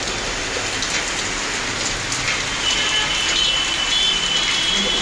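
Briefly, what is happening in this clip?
Heavy rain falling on a flooded street: a steady, even hiss of downpour.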